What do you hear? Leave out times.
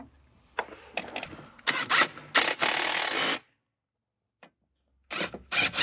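Cordless drill/driver with a socket on an extension driving the 10 mm screws that hold a metal plate under a Jeep dash. Small handling clicks come first.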